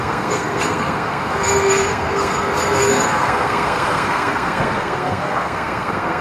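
Hong Kong double-decker electric tram running along its tracks, heard from inside the upper deck: a steady rumble of wheels on rail. A steady whine stands out for about a second and a half near the middle.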